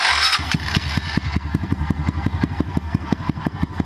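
A 125cc race bike engine starting up with a loud burst just after the start, then settling into a steady idle with a rapid, even beat of pulses.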